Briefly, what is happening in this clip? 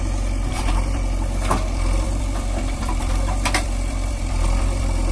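Diesel engine of a JCB backhoe loader running steadily at low revs, with a few faint clicks.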